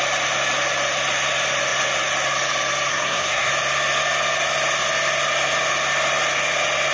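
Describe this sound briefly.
Tractor engine running under load with a PTO-driven two-drum rotary mower spinning as it cuts tall grass: a steady whir over a low, even hum.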